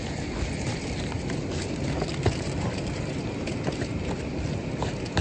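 Steady background hiss with a few faint clicks as a plastic spoon mashes and scrapes shredded fish in a small tub.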